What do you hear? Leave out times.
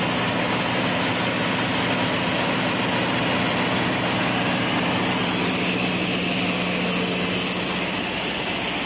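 Freshly overhauled Cummins KTA50 V16 diesel generator engine running steadily: a deep, even drone with a low hum.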